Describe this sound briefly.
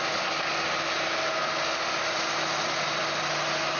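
Diesel engines of a Hitachi Zaxis 210 LC excavator and a New Holland T7.245 tractor running steadily while the excavator digs and loads slurry.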